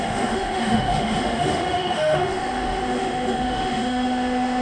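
V-King CoreXY 3D printer printing at 100 mm/s: its stepper motors whine at pitches that shift as the print head darts about, over a steady hum.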